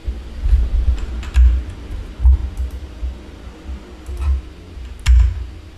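Computer mouse and keyboard clicks picked up by a desk microphone: a handful of sharp clicks, each with a dull thump, the loudest about two and a half and five seconds in.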